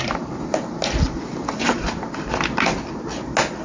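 Short, irregular clicks and taps of a USB cable and SATA-to-USB adapter being handled at a laptop's USB port, about seven light knocks spread over a few seconds.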